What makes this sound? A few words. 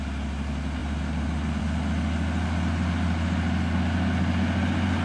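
tractor engine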